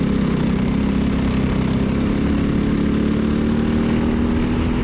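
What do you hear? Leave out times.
Briggs & Stratton LO206 single-cylinder four-stroke kart engine at racing speed, heard onboard.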